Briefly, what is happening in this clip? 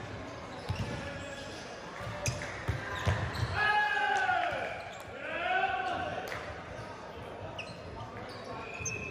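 Indoor volleyball play echoing in a large hall: players' calls and shouts, sharp hits of the ball and feet on the hardwood court, and a few short whistle blasts.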